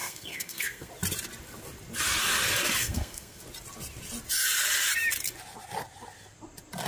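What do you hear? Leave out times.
A trowel scraping and slapping wet cement mortar onto a brick pond wall.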